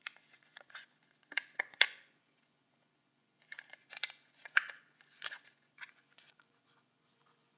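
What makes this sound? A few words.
plastic cup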